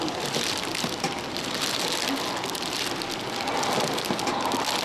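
Gloved hands squishing and tossing a big stainless steel bowl of tuna flakes: a steady, moist crackling and rustling of the fish and the plastic gloves, with a few sharper ticks.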